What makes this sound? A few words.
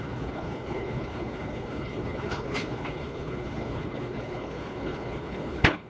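cooking pot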